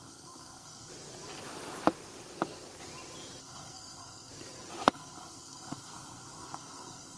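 Steady background drone of insects, broken by three sharp clicks: two about half a second apart a little over one and a half seconds in, and a louder one about four and a half seconds in.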